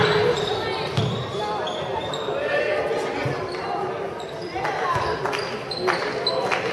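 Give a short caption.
A handball bouncing and knocking on a sports hall floor during play, mixed with players' shouted calls, all echoing in a large hall.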